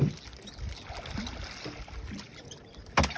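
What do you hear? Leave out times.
Water slapping and lapping against the hull of a small open wooden boat at rest, with irregular knocks as the boat rocks and gear shifts in it.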